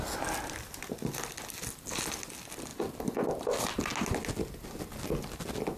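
Irregular crinkling, rustling and small clicks: a screwdriver is pressed down on a foot-strap screw while the strap's padding and the foam deck pad are handled, as the screw is lined up with the board's insert.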